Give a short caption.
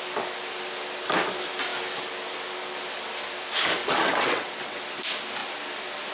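Thin plywood panels handled on a plywood workbench: a string of about eight sharp knocks and short clattering scrapes as the pieces are picked up, moved and set down. A steady faint hum runs underneath.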